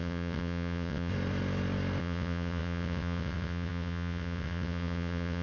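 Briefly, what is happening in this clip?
KTM 390 Duke's single-cylinder engine through an Akrapovic Racing Line exhaust, running at cruising revs.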